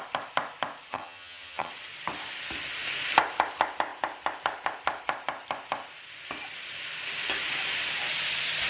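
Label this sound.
knife chopping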